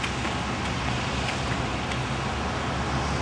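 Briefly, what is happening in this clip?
Footfalls of two athletes doing high-knee A-skips on a rubber running track.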